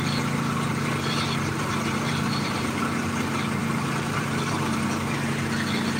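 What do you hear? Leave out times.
A small engine on a bowfishing boat running steadily at an even speed, a constant low drone.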